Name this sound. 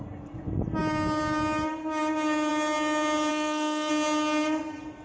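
train horn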